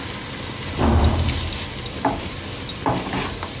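A wooden spatula scraping and tapping in a steel kadhai as a cooked potato masala filling is stirred: a few separate scrapes and knocks, the longest and loudest scrape about a second in.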